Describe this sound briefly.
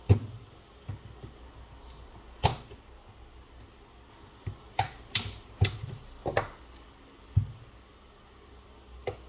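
Irregular clicks and taps of small repair tools and parts being handled on a phone during disassembly, a few of them sharp and loud.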